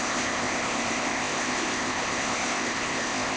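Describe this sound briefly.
Gravity jet suit's small jet turbines running: a steady rushing blast with a high whine.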